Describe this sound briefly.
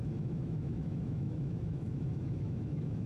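Steady, loud drone inside a jet airliner's cabin in flight: engine and airflow noise, strongest in a low hum.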